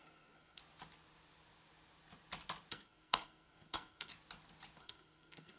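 Keystrokes on a computer keyboard as code is typed: a few scattered taps, then a quicker run of them from about two and a half to four seconds in.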